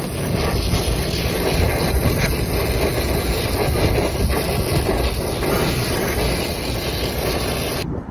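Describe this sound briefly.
Brazing torch flame hissing steadily on a copper refrigerant line joint at a liquid-line filter drier as the joint is brazed.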